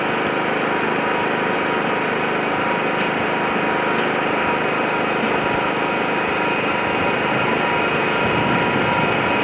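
A small engine running steadily with a constant hum, a few faint clicks over it.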